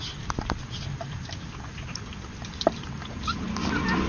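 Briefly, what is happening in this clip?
Newborn puppies nursing against their mother while she licks one of them.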